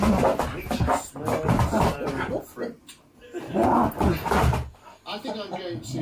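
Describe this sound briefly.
A dog growling in play as it tussles with a chew treat and paws and digs at a rug, with television voices talking underneath.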